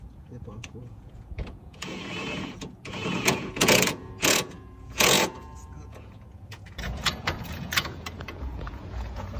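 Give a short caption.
Metal tools and suspension hardware clinking and rattling during coilover work.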